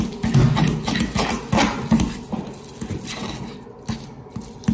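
A metal fork beating a thick paste of egg yolks and grated cheese in a ceramic bowl: quick clicks and taps of the fork against the bowl, loudest in the first two seconds, then softer and sparser.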